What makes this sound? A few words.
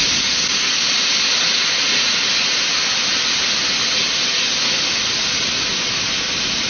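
plasma cutter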